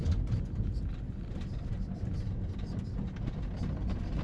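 Car cabin noise while driving: a steady low rumble of engine and tyres on the road, with frequent small knocks and rattles over it.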